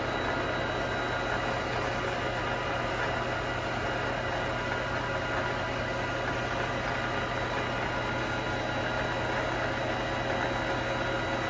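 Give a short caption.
Vevor MX400 mini lathe running at a steady speed, its motor and drive giving an even hum with several constant whining tones. A strip of emery cloth and Scotch-Brite is held against the spinning punch blank to polish it.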